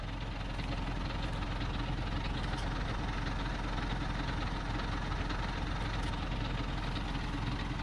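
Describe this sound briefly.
Thaco Forland truck's diesel engine idling steadily, a continuous low hum.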